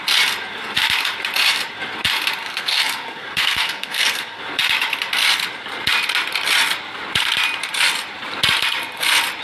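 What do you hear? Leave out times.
Automatic saw-sharpening machine grinding a steel saw blade tooth by tooth. The abrasive wheel strikes each tooth with a short metallic grind, repeating in a steady fast rhythm with mechanical clicking.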